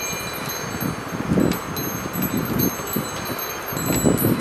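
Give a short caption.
Chimes tinkling with many high, ringing notes struck at irregular moments, over an uneven low rumble.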